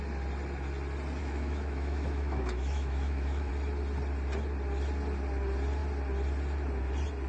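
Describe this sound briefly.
Tracked hydraulic excavator's diesel engine running steadily as the machine digs and swings a bucket of soil, with a couple of faint knocks from the work.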